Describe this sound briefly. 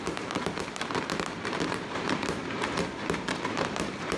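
Fireworks display going off without a break.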